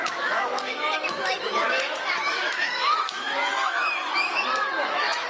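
A group of children shouting and cheering together, many voices overlapping, with a few sharp knocks among them.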